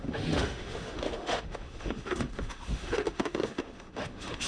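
Cardboard box and its inner packaging being opened and handled by hand: irregular short scrapes, rustles and knocks of cardboard.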